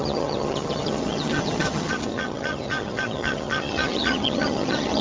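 A bird calling in a fast run of short, evenly spaced notes, about four a second, from about one and a half seconds in, over a steady low hum.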